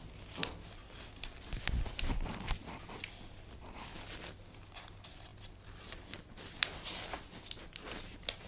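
A strip of paper being folded and creased by hand: scattered rustling and crinkling, with a louder cluster of handling bumps about one and a half to two and a half seconds in.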